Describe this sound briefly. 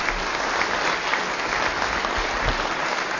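Audience applauding, a hall full of people clapping steadily.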